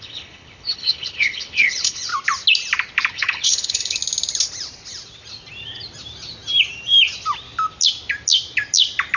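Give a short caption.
Songbirds singing.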